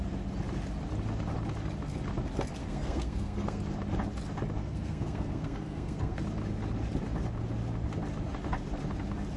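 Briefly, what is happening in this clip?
1989 Jeep Cherokee's engine running at low revs, heard from inside the cab, its pitch shifting slightly a few times as it crawls along a rocky creek bed. Irregular clunks and rattles from the body and suspension come through over it.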